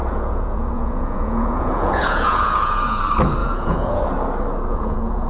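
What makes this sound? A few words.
car tyres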